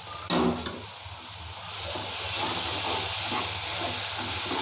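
Blended tomato frying with onions in hot oil in a nonstick kadai, stirred with a steel spatula. A single sharp knock of metal on the pan comes about half a second in. From about two seconds a steady sizzle and hiss swells up as the tomato spreads over the hot pan, with the spatula scraping through it.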